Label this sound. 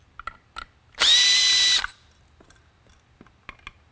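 cordless drill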